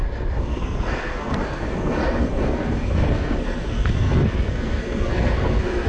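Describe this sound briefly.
Mountain bike ridden fast over a dirt trail: tyres rumbling on the ground and the bike rattling with many small knocks over bumps, with wind buffeting the microphone.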